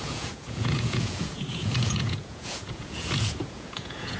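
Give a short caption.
Die-cast 1/64-scale Dodge Ram 3500 dually toy truck's small wheels rolling on a road mat as it is pushed back and forth by hand.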